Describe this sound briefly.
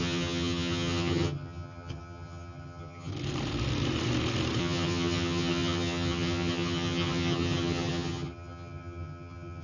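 RANEW 130 motor-driven zigzag sewing machine running steadily as it stitches free-motion embroidery on silk.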